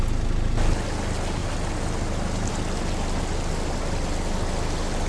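Steady rushing of water from a vehicle driving through floodwater, with a low engine rumble that drops away abruptly about a second in, leaving an even rushing hiss.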